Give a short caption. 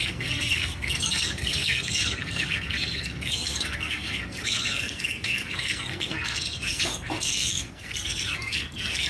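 A group of budgerigars chattering: a dense, unbroken stream of short chirps and calls with no pause.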